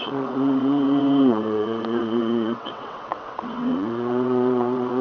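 A man humming low, long-held notes, each a second or more, stepping slightly in pitch, with a short break a little past the middle.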